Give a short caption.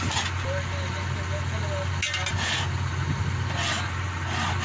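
Hand saw cutting through a thin wooden strip in quick, steady back-and-forth strokes.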